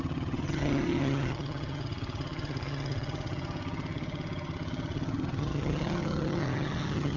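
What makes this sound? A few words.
motorcycle engine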